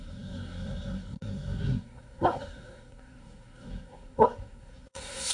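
A dog growling low for about two seconds, then giving two short yips about two seconds apart.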